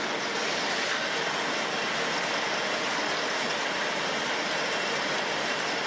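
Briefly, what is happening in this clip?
Automatic A4 paper roll-to-sheet cutting machine running, a loud, steady mechanical din with no distinct beat.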